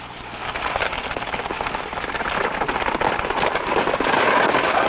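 Horse-drawn sleigh coming over snow: a dense crunching and crackling that grows louder through the first four seconds or so.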